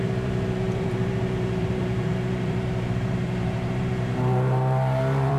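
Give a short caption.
Stock Honda K20A2 inline-four of an Acura RSX race car, fitted with a 55 mm intake restrictor, running on a chassis dyno, heard from inside the cabin. It holds a steady engine speed in gear.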